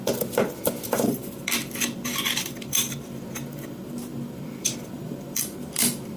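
Scattered small metal clicks and taps at uneven intervals, the loudest about three seconds in: the steel blade of a WMARK hair clipper being worked by hand and seated onto the clipper head.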